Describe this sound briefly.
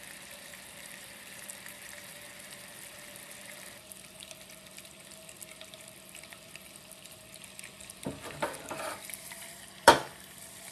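Sugar syrup bubbling and sizzling in a ceramic pot over a gas burner as it cooks down to caramel, with a few sharp clinks scattered through.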